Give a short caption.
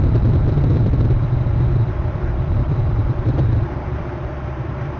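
Low rumble of wind buffeting an outdoor webcam microphone, swelling in two louder gusts.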